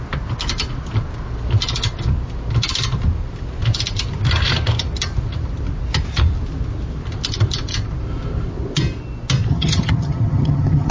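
Socket ratchet with an 11/16 socket clicking in short bursts, about one burst a second, as the handle is swung back and forth to run nuts down onto their bolts. A single sharper knock sounds near the end.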